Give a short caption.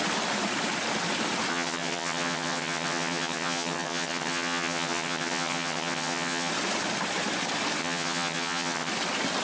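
Fountain water pouring from small stone spouts in a mossy wall into a channel, a steady splashing rush.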